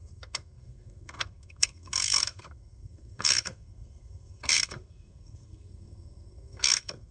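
Socket ratchet clicking in short, irregular bursts as a Subaru Forester's PCV valve is tightened down after being started by hand.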